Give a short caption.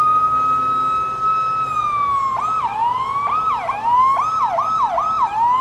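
Freeway traffic, with a vehicle engine rising in pitch as it passes.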